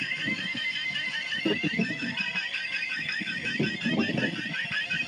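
Level crossing warning alarm sounding: a quick rising sweep repeated about five times a second, steady and odd-sounding. The recordist calls it broken.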